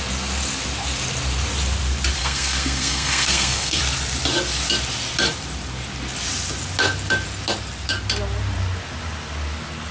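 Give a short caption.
Chicken and onions sizzling loudly as they stir-fry in a wok.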